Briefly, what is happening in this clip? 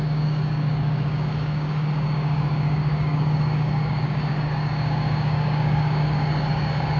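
Steady low diesel drone of a river towboat pushing a tow of barges, heard close alongside together with the boat's own engine and water noise.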